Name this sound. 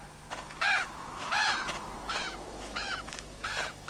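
crow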